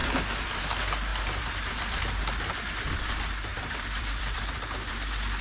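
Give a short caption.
HO scale model train, the tail of a Twilight Express, running on KATO Unitrack elevated track: a steady hiss of metal wheels on the rails with sharp clicks over the rail joints.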